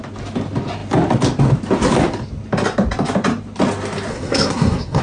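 Cardboard box being opened by hand: its flaps pulled and handled, giving a series of sharp knocks, clicks and scrapes.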